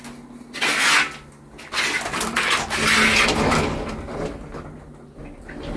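Sliding door of a KTX train's toilet cubicle being handled and pushed along its track, scraping and rattling in uneven bursts over a low steady hum.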